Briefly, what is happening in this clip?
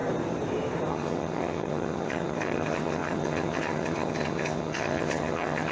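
Light clinks and taps of short square steel tubes being handled and set down on a steel welding table, in a quick irregular run, over a steady noisy shop background.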